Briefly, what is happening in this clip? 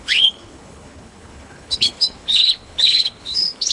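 Spanish Timbrado canary singing. It opens with a few short phrases.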